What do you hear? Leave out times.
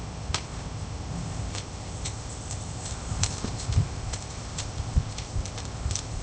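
Small firework burning with a sparking green flare, giving scattered faint crackles and pops over a steady low hum.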